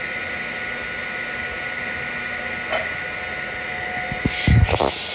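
TIG welding arc on a steel bandsaw blade joint: a steady hiss with a faint high buzz. A few loud bumps come about four and a half seconds in.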